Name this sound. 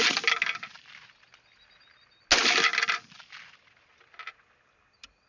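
rifle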